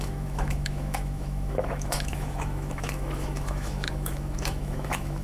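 Close-miked chewing of a dense, meaty bakso meatball: wet mouth clicks and smacks at an uneven pace, over a steady low hum.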